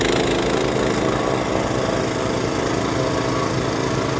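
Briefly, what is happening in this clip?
Walk-behind snowblower's petrol engine running steadily as it clears deep snow, throwing it out through the chute.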